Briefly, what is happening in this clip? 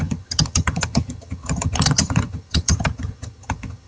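Typing on a computer keyboard.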